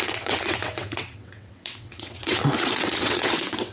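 Clear plastic bag crinkling as it is handled and turned over, with a lull of about a second in the middle.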